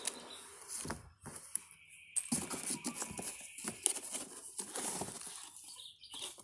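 Cardboard shipping box being handled and its end flap worked open by hand: irregular scraping, rustling and light knocks, with a thin high whine for a second or two in the middle.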